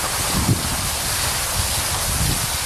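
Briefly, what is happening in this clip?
Cross-country skis hissing steadily as they glide down packed, icy snow, with wind buffeting the microphone in a low rumble.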